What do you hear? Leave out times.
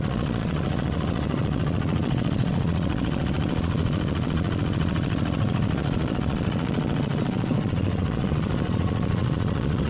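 Single-cylinder diesel engine of a two-wheel walking tractor chugging steadily as it pulls a loaded trailer over a rough dirt track.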